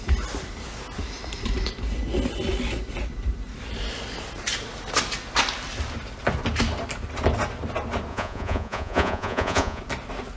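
Hands working a water softener's plastic brine tank and its brine well tube: scattered rubbing and scraping with light knocks and clicks of plastic on plastic.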